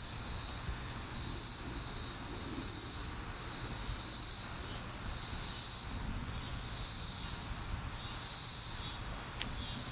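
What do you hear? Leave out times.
A loud chorus of insects.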